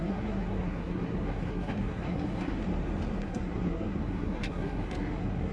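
Steady noise inside the cabin of an idling minivan, its engine and heater running against the cold, with a few faint clicks.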